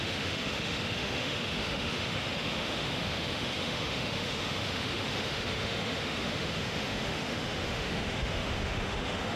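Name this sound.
river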